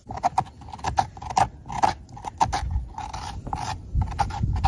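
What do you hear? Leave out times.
A knife scraping and shaving raw pumpkin flesh in quick repeated crunchy strokes.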